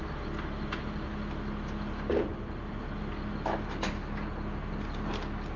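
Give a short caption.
Cordless impact drivers rattling in several short bursts as they back out bolts holding a grille panel on heavy equipment.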